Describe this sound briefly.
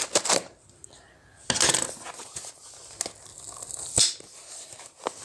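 Parcel packaging being torn and crumpled by hand as it is forced open, heard as irregular bursts of rustling and crackling with a few sharp clicks.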